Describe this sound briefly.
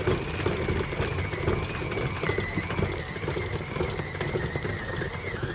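Electric stand mixer running steadily, its flat beater churning stiff cookie dough with chips folded in. The motor gives a steady whine that wavers slightly in pitch as the beater labours through the dough.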